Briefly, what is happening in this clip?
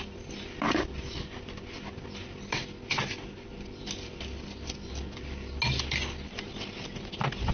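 Coarse salt being sprinkled and pressed down by hand over duck eggs in a plastic box: grainy crunching and rustling with scattered sharp clicks.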